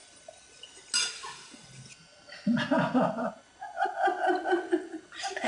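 A single sharp clink of a metal spoon against a ceramic bowl about a second in, the loudest sound here, followed by soft laughter in short, quickly repeated pulses.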